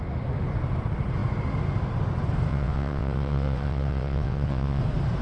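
Steady street traffic noise, a low rumble of scooters and cars on a busy road.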